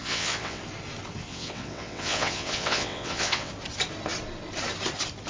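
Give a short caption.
A spoon scraping and knocking against a pot while thick choux pastry dough is scooped into a cloth piping bag, with rustling of the bag.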